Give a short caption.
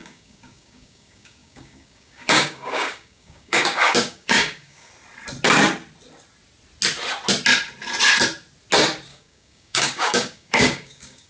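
Fingerboard on a wooden fingerboard ramp: irregular sharp clacks of the board popping and landing on wood, with short rolling rattles of its small wheels between them.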